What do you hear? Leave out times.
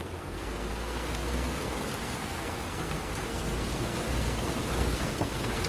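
Inside the cabin of a jeep driving on a rough, muddy track.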